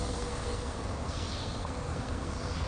Carreira e Fonte Coberta, Portugal - morning birds